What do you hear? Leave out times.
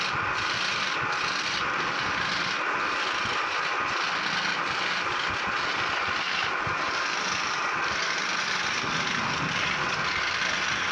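Electric scroll saw running, its fine reciprocating blade cutting intricate fretwork through wood, a steady noise.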